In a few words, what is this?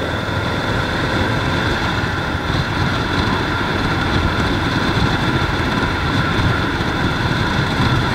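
motorcycle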